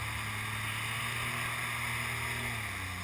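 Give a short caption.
Mini jet boat's engine running on the river, its pitch dropping and climbing back several times as the throttle eases and opens.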